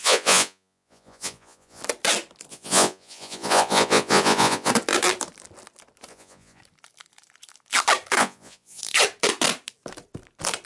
Sound effects > Other mechanisms, engines, machines
Working with scotch tape